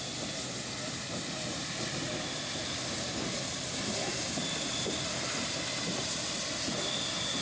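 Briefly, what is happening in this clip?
Norfolk & Western 611 Class J 4-8-4 steam locomotive under way.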